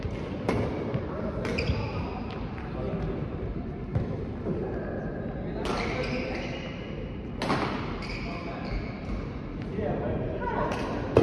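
Badminton rackets striking a shuttlecock: sharp cracks at irregular intervals, echoing around a large sports hall, with brief high squeaks from court shoes. The hits bunch up near the start and again near the end, with a lull in between.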